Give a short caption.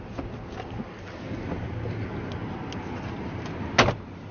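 Irregular clicks and knocks of plastic dashboard trim and a screwdriver being handled as the lower dash panels of a Ford F-150 are worked loose.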